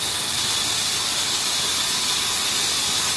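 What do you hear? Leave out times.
Sawmill band saw running steadily, its blade cutting through a standing log: an even, unbroken hiss, strongest in the high register.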